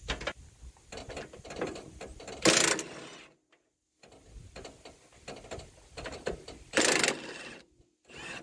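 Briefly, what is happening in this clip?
Hand ratchet wrench clicking in short runs as bolts are worked loose from a truck's sleeper suspension brackets, with a few louder metal clanks.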